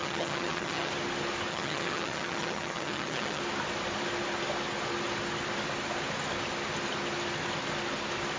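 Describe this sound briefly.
A 354-plate HHO hydrogen generator running, with a steady fizzing and bubbling of gas through water, over a steady low hum.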